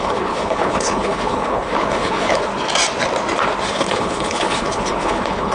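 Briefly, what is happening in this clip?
Cardboard box and plastic packaging being handled.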